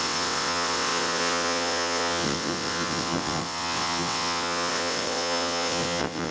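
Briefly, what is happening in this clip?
Electric RC helicopter (Ikarus Eco 8) flying: a steady motor and gear whine with rotor noise. Strong gusty wind buffets the microphone with irregular rumbles.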